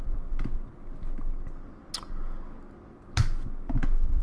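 A few separate clicks of computer keyboard keys, the two loudest about two and a half and nearly three and a half seconds in, as a typed terminal command is entered.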